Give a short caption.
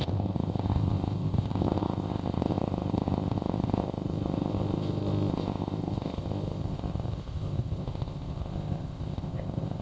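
Kawasaki KLX300 dirt bike's single-cylinder four-stroke engine running under constant throttle changes on a rough trail, rising and falling with the rider's speed, with a couple of sharp clicks from the bike over the ground.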